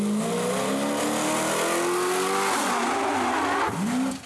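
Drill-team truck's engine revving hard as it accelerates from the line, its pitch climbing and dropping back at the gear changes. There is a brief swoop in pitch just before the sound cuts off.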